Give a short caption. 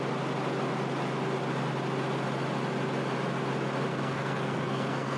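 Robinson R44 Raven II helicopter in cruise flight, heard from inside the cabin: its Lycoming IO-540 six-cylinder engine and rotors make a loud, steady drone with a constant low hum that does not change.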